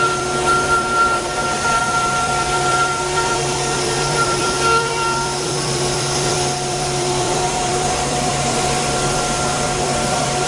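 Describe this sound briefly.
CNC router's electric spindle and bit cutting a curved wooden part: a steady mechanical whine made of several held tones, over the rasp of the bit in the wood.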